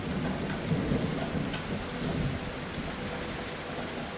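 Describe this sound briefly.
Steady rain falling.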